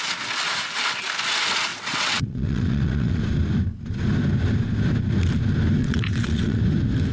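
Excavated soil being scraped and pushed across a wire-mesh sifting screen, a scratchy hiss. About two seconds in, this gives way to a steady low rumble with a few faint clicks.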